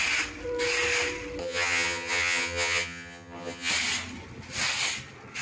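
Straw broom sweeping textured ceramic floor tiles: repeated brushing swishes, about one stroke a second.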